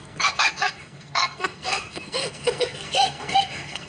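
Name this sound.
child laughter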